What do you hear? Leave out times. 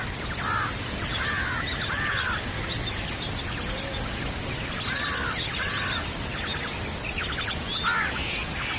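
Female quails calling from their cages: short, soft arched call notes, often in twos or threes, repeated with pauses over a faint background hiss.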